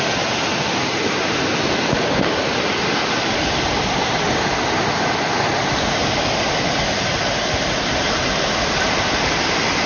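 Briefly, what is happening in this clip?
Steady rain falling on a swollen, fast-flowing muddy river and the leaves over it, a continuous even hiss mixed with the rush of the water.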